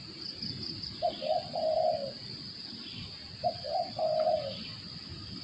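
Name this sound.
dove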